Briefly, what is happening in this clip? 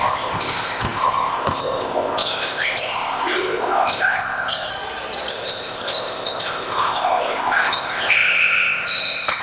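Basketball game sounds in a gym: a ball dribbled on the hardwood court, with repeated short knocks, under the voices of players and spectators.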